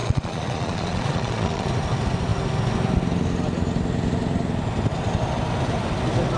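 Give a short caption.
Heavy trucks' diesel engines droning at steady highway speed, close by, with a thin high whistle gliding up and down.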